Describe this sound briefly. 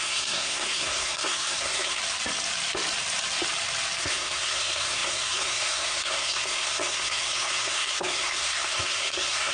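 Sliced onions and garlic sizzling in hot coconut oil in a pan: a steady frying hiss with scattered crackles and a few sharper clicks.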